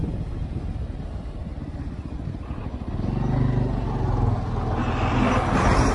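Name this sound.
motorcycle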